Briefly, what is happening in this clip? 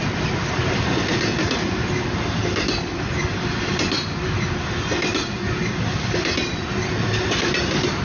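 CSX double-stack intermodal freight cars rolling past: a continuous rumble of steel wheels on rail.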